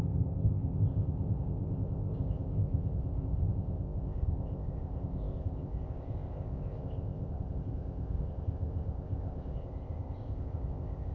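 Steady low rumble of wind buffeting an outdoor microphone, with a faint, thin high whine running under it.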